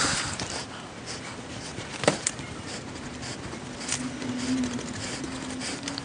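Soft rustling and light taps of a paper template being handled and laid onto a wooden board, with a couple of sharp clicks, the clearest about one and a half seconds in. A faint steady hum runs through the second half.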